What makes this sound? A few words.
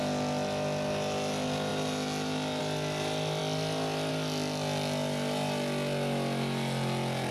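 pickup engine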